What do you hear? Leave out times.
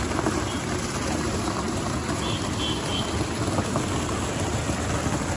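Hot tub jets and a sheer waterfall spout running together: steady churning, bubbling water with a low rushing rumble.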